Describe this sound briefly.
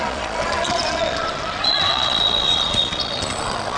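Players' shouts and calls carrying across an outdoor hard-surface football pitch, with occasional thuds of the ball on the court.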